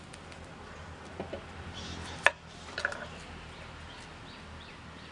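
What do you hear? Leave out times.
Kitchen knife slicing small onions on a wooden cutting board: a few irregular sharp taps.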